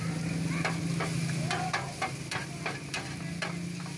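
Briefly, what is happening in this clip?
Rice pin noodles stir-fried in a wide steel pan: a steady sizzle.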